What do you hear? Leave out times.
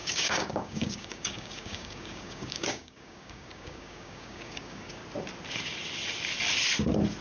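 Jute twine and hands rustling and scraping at intervals as the cord is handled and pressed onto a glued pattern.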